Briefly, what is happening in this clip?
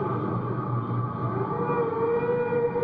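Soundtrack of a screened film playing in the room: several siren-like tones sliding slowly up and down together over a steady low hum.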